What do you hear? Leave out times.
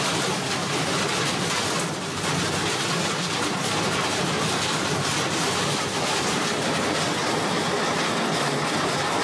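Hailstorm with rain: hailstones pelting down in a dense, steady clatter of small hits.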